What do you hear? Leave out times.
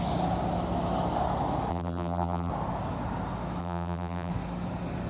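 Road traffic noise: passing vehicles and a steady low hum.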